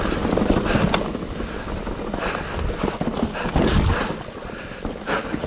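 Mountain bike descending a dirt forest trail: tyres rumbling over the ground with a continuous rattle and irregular knocks from the bike as it hits roots and bumps.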